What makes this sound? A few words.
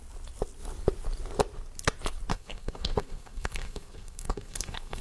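eating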